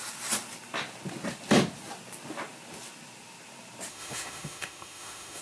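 A few light knocks and clicks in a small room, with one sharp knock about one and a half seconds in.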